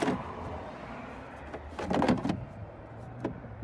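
Plastic fuse box cover under a truck's hood being handled and pressed down onto the box: two short rattling bursts about two seconds apart, then a light click near the end.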